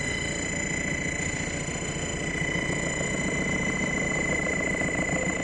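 Automatic resistance seam welding machine running, its water-cooled copper wheel electrode rolling along a straight seam: a steady machine drone with a constant high-pitched whine.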